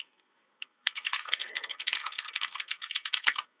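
Rapid typing on a computer keyboard: a few faint key clicks, then about a second in a fast, continuous run of keystrokes lasting nearly three seconds.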